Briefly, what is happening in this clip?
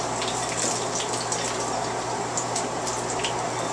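Bacon-wrapped chicken deep-frying in a skillet of hot grease: a steady sizzle full of small crackling pops.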